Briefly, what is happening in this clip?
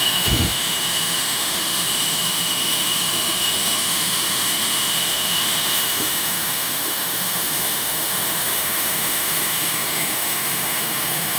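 Band saw mill running steadily, its blade slicing a rain tree log into planks, with a steady high whine over the machine noise.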